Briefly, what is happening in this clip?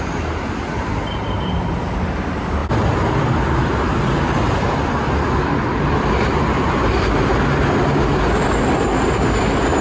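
Road traffic on a busy multi-lane city road: a steady rush of passing cars and buses.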